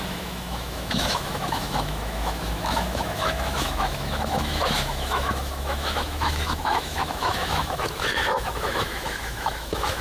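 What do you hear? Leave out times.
A Czechoslovakian Wolfdog and a Bernese Mountain Dog panting while they play-wrestle, with many short, irregular clicks and scuffs from their mouthing and scuffling on the grass.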